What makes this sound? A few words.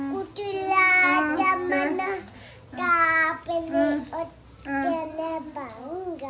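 child voice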